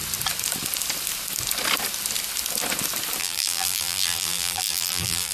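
Wood campfire crackling: scattered sharp pops and snaps over a faint hiss, with one louder pop a little past halfway.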